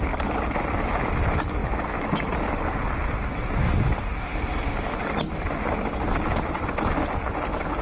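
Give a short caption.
Mountain bike rolling down a rocky dirt trail: tyres running over loose stones, with scattered sharp knocks and rattles from the bike, under steady wind noise on the microphone.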